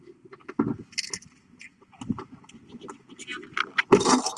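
Scraping and scratching from cats and kittens moving about on a blanket, with scattered small clicks and rustles. A denser, louder run of scraping comes in about three and a half seconds in.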